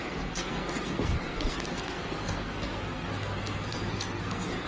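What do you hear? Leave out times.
Small cardboard tiles of a homemade sliding puzzle pushed and scraped across a cardboard board by fingertips, with a few light taps and clicks.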